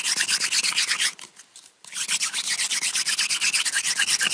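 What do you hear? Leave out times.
Wooden hand-drill spindle spun rapidly back and forth between the palms, grinding into a wooden fireboard in a fast, scratchy rubbing.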